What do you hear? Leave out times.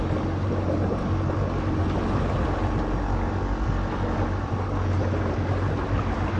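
Kawasaki SX-R 1500 stand-up jet ski's four-cylinder four-stroke engine running steadily underway, with water rush and wind buffeting the microphone.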